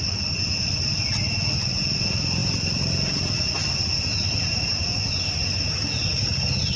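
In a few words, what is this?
engine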